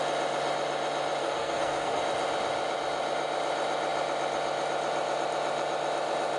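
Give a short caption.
Small electric water pump motors of radio-controlled model fire trucks running with a steady whine as their roof monitors spray foam and water.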